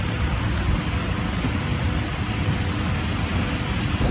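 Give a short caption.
Outdoor background noise.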